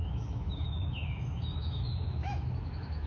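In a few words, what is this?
bird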